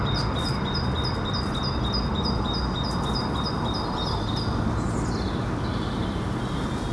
Eckenheim, Frankfurt am Main, Deutschland - Morning Ambience with birds
Recording of the morning ambience at my trainstation. at this time of the year there are plenty of birds active in the morning. there is also the traffic in the background.
Frankfurt am Main, Germany, 23 March 2015